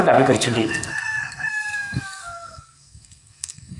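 A rooster crowing once: one long call that falls slightly in pitch and fades out before three seconds in, after a voice finishes speaking in the first second.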